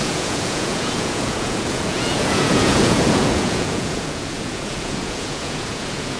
Soundscapes > Urban
AMBSea Beach with waves, birds, nearby walla, passing helicopter 6PM QCF Gulf Shores Alabama Zoom H1n
A beach in late afternoon, summer. Orange Beach, Alabama. Waves, wind, a passing helicopter. Nearby walla of adults and kids playing and swimming
wind, helicopter, beach, waves, kids-playing